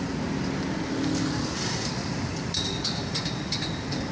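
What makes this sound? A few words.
motorbike traffic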